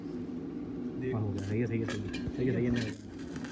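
Electric arc welding on the steel tube of a bicycle frame: the arc crackles and hisses steadily with sharp pops, over a steady low hum.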